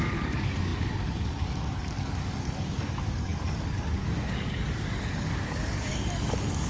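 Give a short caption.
Road traffic passing close by: auto-rickshaw and motorbike engines over a steady low rumble.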